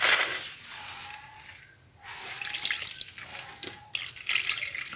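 Water poured in short splashes from a plastic container into a large bowl of flour, with hands working it into bread dough.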